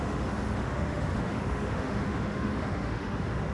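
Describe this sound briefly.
Komatsu bulldozer's diesel engine running steadily.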